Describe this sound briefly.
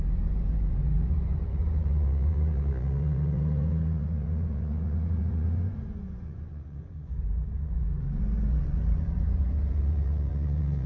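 Scania 112's straight-six diesel heard from inside the cab, running steadily at low speed with the truck empty.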